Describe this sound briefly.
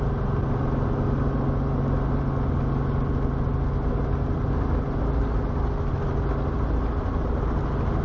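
Robinson R44 helicopter's piston engine and rotors running steadily while hover-taxiing, heard inside the cabin as a loud, even drone with a low hum.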